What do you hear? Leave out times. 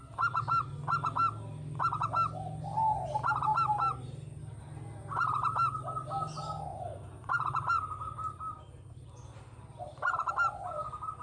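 Zebra dove (perkutut, Geopelia striata) singing.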